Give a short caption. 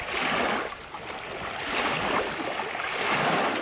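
Small lake waves lapping and washing over a shallow shore.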